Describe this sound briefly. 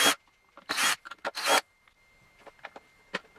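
Screwdriver backing out the housing screws of an Arsenal DA-18AH cordless drill.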